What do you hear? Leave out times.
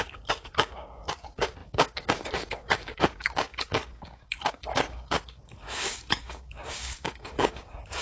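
Close-miked slurping and chewing of spicy stir-fried instant noodles, with many small wet mouth clicks and lip smacks and louder slurps and breaths.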